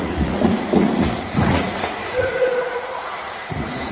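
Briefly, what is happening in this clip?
Electric 2WD radio-controlled cars racing on an indoor track, with repeated clattering knocks and bumps.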